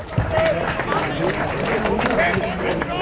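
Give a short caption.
Several indistinct voices calling and chatting across an open football ground, with scattered short knocks among them.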